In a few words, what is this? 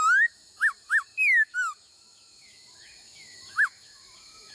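bird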